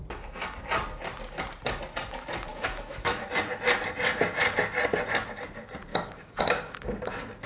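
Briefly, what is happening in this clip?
Steel chisel tapped along a wooden nosing board with a hammer, scraping off dried construction adhesive and filler, in bursts of quick sharp strokes.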